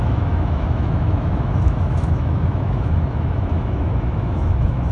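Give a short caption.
Steady engine and road noise inside a marshrutka minibus cruising along a highway, mostly low-pitched and constant in level.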